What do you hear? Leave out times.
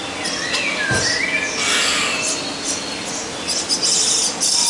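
Common starlings at a tree-hole nest.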